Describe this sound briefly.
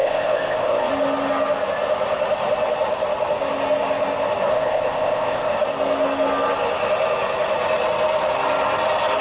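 CNC machining-center spindle running a cutter into a bolt boss of a cast-iron small-block Chevrolet engine block.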